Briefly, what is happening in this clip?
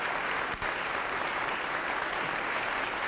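A theatre audience applauding steadily.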